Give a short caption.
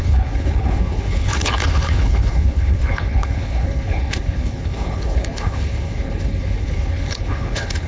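Scattered clicks and rattles of hard plastic as a Ryobi Reel Easy+ string trimmer head is twisted apart and its line spool pulled out, over a steady low rumble.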